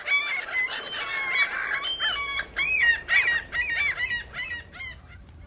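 A flock of birds calling: many short, rising-and-falling calls in quick succession and overlapping, dying away about five seconds in.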